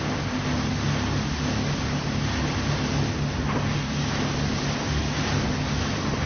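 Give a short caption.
Fast boat running at speed: a steady low engine drone under the loud rush of wake and spray along the hull and wind.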